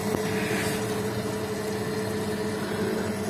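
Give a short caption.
A/C vacuum pump running with a steady hum, drawing a vacuum on the car's air-conditioning system. Over it come a few sharp clicks from the service-port coupler being handled, about four in all.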